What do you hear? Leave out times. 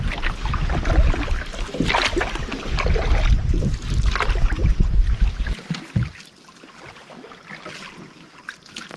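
Canoe on a shallow river: paddle strokes and water splashing, with sharp knocks and clatter against the hull. A steady high-pitched drone runs through the first part.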